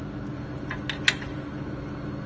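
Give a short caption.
Steady hum of a powered-on YAG jewelry laser welding machine.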